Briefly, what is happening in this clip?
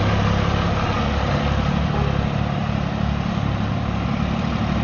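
Race-truck diesel engines running at idle: a deep, steady drone that changes abruptly at a few cuts.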